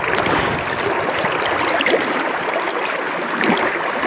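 River current running fast and shallow: a steady rushing wash with small splashes and gurgles.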